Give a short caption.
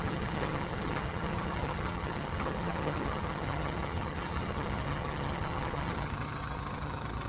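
Engine running steadily with a deep rumble, like heavy machinery idling.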